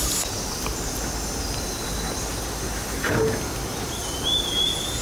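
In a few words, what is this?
outdoor ambience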